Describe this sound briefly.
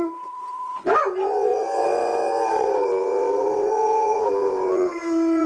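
Black Labrador howling: three long, wavering howls with short breaks between them.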